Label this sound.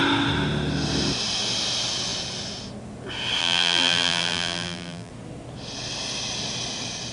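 breathing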